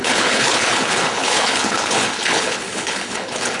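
Plain packing paper rustling and crinkling as two sheets are folded by hand around a glass decanter, a run of quick crackles that is busiest in the first half and softer toward the end.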